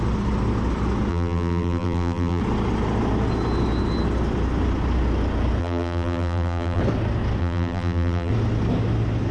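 Steady low drone of a heavy engine running, with a broad hiss over it and a single knock about three-quarters of the way through.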